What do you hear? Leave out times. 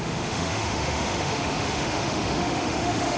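Southbound KTT through train of double-deck coaches, hauled by a Lok2000 electric locomotive, running past.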